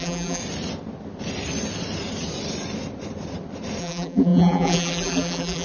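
A fingertip dragging through a layer of salt on a tray, a soft gritty hiss in several strokes with short pauses between them as a letter is traced. The last stroke is the loudest.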